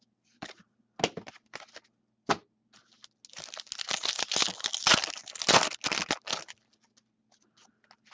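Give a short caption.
Hockey trading-card pack wrapper being torn open and crinkled by hand. A few sharp snaps and rustles come first.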